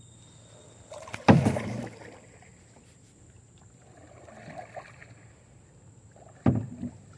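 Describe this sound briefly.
Canoe paddling: a few separate paddle strokes and knocks against the water and hull.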